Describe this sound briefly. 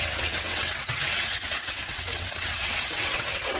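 Raw mutton sizzling loudly in hot oil in a cast-iron kadai, with a metal spatula clinking and scraping against the pan as the meat is stirred.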